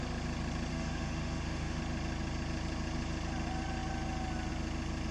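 Engine of a truck-mounted aerial work platform (bucket lift truck) idling steadily.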